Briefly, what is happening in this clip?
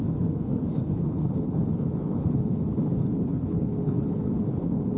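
Steady cabin noise inside a JetBlue Airbus A320 descending on approach: engines and airflow making a constant low rush.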